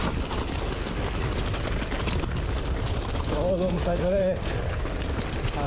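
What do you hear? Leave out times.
Wind buffeting the microphone and mountain bike tyres rattling over loose rock on a steep descent, a steady rushing noise throughout.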